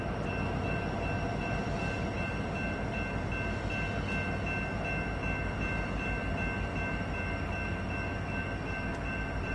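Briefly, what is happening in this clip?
Two CN EMD SD70M-2 diesel freight locomotives running as they slowly approach, a steady low engine rumble. A thin high tone runs over it.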